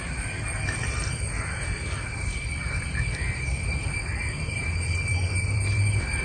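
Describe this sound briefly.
Outdoor ambience: crows cawing over a steady high-pitched whine, with a low rumble from the handheld phone's microphone.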